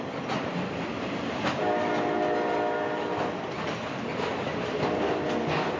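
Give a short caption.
CSX maintenance-of-way freight train rolling past, its flatcars clacking and clanking over the rail joints. The locomotive horn sounds three blasts.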